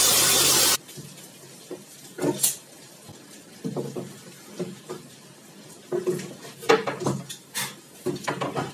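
A homemade table saw running steadily, then stopping abruptly about half a second in. After that come scattered knocks and clatter of metal bar clamps and wooden boards being set down and handled on its wooden table top.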